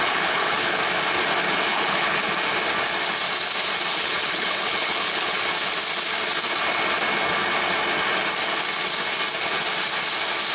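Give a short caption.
Hoover WindTunnel self-propelled bagless upright vacuum (model U6630) switched on.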